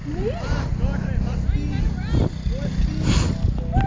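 Indistinct voices of people around, short snatches of talk and calls, over a steady low rumble of wind buffeting a body-worn camera's microphone. There is a brief noisy burst a little past three seconds in.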